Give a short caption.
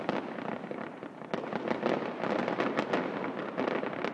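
Aerial firework shells bursting one after another, each sharp bang trailing off in a rumbling echo.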